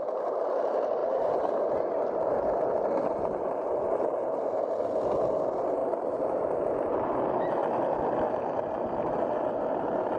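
Skateboard wheels rolling over asphalt, a steady continuous rumble.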